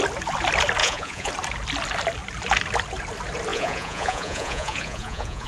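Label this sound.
waves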